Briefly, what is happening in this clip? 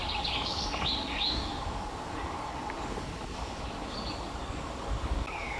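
Woodland birds calling: scattered high chirps and short trills.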